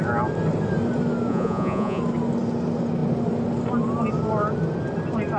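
Police siren on a wail setting, sweeping slowly up and down in pitch, heard from inside a patrol car running at high speed in a pursuit, over heavy road and engine noise.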